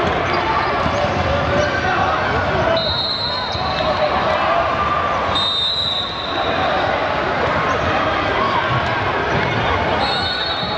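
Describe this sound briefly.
Gym noise during a youth basketball game: a steady chatter of voices, a basketball bouncing on the hardwood floor, and about six short high-pitched squeals spread through it.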